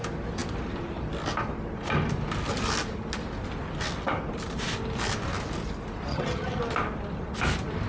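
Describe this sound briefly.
Cardboard roller rolled back and forth over blotter paper, a soft continuous rolling sound with a few sharp knocks and clicks scattered through.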